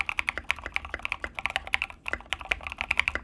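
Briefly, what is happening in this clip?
Fast, steady typing on a G60 mechanical keyboard with SA-profile keycaps and Cream linear switches.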